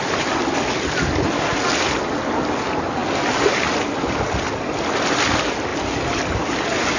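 Feet splashing and sloshing through shin-deep floodwater in a street as people wade along, with irregular swishes about once a second and wind buffeting the microphone.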